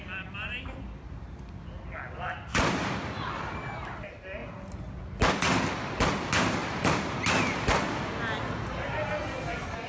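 Blank gunshots from Old West gunfight reenactors: one shot about two and a half seconds in, then a quick volley of about six shots roughly half a second apart, each trailing off in a short echo.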